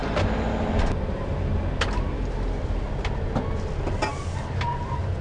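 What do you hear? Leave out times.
Motorhome engine running and road noise as it drives slowly, heard from inside the cab, with a few light clicks and rattles.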